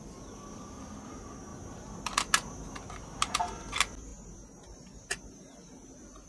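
Plastic clicks from a Retekess TR606 portable cassette player as its cassette door is opened and the tape taken out: two sharp clicks a little under two and a half seconds in, a cluster of clicks and rattles around four seconds, and one last click near the end.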